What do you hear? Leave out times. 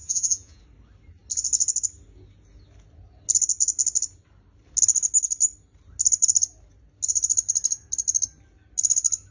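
Caged kemade kepala merah (red-headed kemade) songbird singing.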